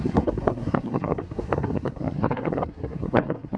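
Wind buffeting the microphone in gusty, irregular bursts over a low rumble of a car in motion.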